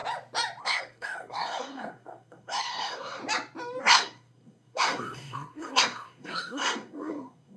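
Four-week-old Goldendoodle puppies barking and yipping in a quick run of short, high-pitched calls, one after another.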